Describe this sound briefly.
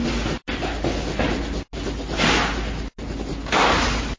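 Colored pencil scratching on paper in short, uneven strokes, a few of them louder swishes. The sound drops out briefly at regular intervals.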